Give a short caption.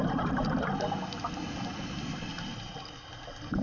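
Scuba diver's exhaled bubbles gurgling and rumbling out of the regulator underwater, in about four long bursts that each start suddenly, with quieter stretches between them as the diver breathes in.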